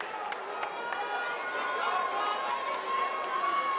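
Arena crowd murmuring and chattering, with about five quick, sharp claps in the first second and one long held note rising out of the crowd in the second half.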